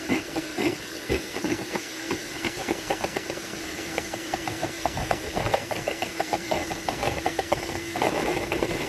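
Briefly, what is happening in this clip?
Electric hand mixer running steadily, its beaters whisking eggs in a bowl, with a constant motor hum and a dense rattle of the beaters against the bowl.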